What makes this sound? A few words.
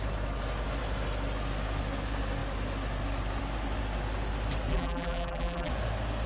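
truck engine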